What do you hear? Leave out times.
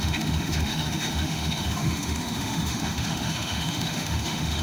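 Vishal 435 combine harvester's diesel engine running steadily under load, with the rumble of its cutter bar and threshing drum as it harvests paddy. It grows somewhat louder as the machine draws close.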